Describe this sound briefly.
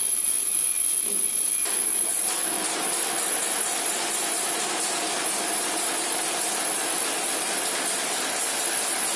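Wire nail making machine running at speed: a fast, steady mechanical clatter as it draws wire off the coil and cuts and heads nails.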